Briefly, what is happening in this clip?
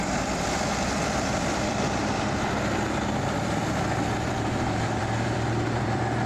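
Massey Ferguson 385 tractor engine running steadily under load while driving a tractor-mounted straw chopper through wheat stubble.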